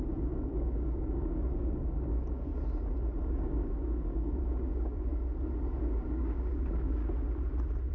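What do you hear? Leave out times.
Steady rush and rumble of wind buffeting a handlebar-mounted camera's microphone as a road bicycle rides along an asphalt road, mixed with the hum of its tyres on the road.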